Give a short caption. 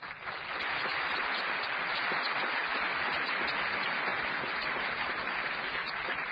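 Audience applauding.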